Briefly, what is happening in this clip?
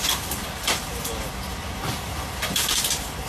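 Sharp knocks and cracks from a semi truck's side window being struck to pop the glass.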